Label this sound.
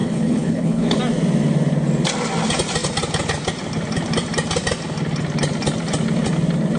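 diesel engine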